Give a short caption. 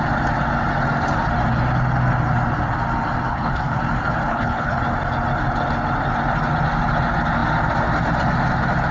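A truck engine running steadily, with a couple of faint knocks.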